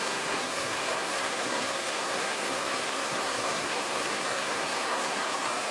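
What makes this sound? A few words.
fountain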